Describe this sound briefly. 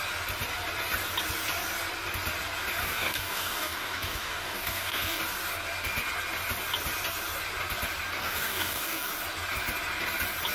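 Eye-drop bottle filling, plugging and capping machine running.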